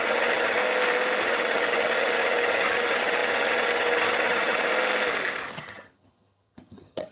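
Hand blender motor running on its chopper bowl, blending basil pesto with a loud, steady whine. It is switched off about five seconds in and spins down, then a few knocks as the motor unit is lifted off the bowl.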